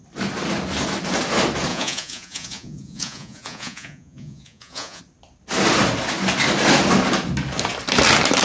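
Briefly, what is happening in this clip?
Plastic shopping bag rustling in bursts as groceries are taken out.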